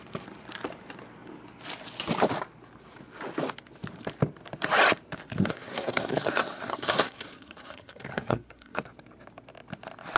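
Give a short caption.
Foil trading-card packs crinkling and rustling in irregular bursts as they are handled and pulled out of an opened box.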